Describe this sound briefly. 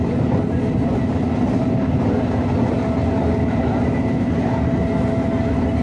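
Chennai suburban electric local train running along the line, heard from inside the carriage beside an open window: a steady rumble and rail noise with a thin, steady high tone over it.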